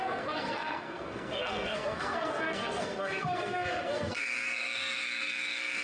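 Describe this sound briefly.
Overlapping voices of spectators and coaches in a gymnasium.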